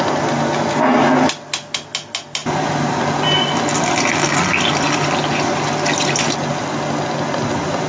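A knock about half a second in, then a quick run of about six sharp clicks. Later a thin stream of liquid pours into flour in a small ceramic bowl, followed by faint stirring with a spatula.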